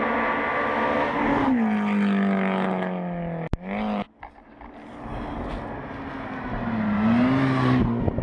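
Rally cars passing at speed, each engine note falling in pitch as it goes by, with a brief break in the sound about three and a half seconds in. Near the end a Mitsubishi Lancer Evolution X's turbocharged four-cylinder rises and then drops as it passes close.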